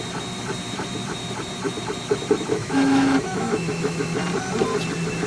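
CTC 3D printer running a print: its stepper motors whine in short steady tones that jump from pitch to pitch as the print head and bed move.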